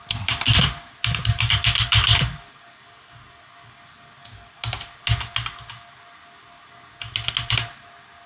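Computer keyboard typing in several short bursts of rapid keystrokes, with pauses between the bursts.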